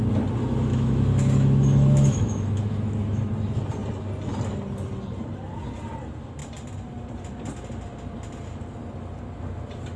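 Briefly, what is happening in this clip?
Inside a city bus in motion.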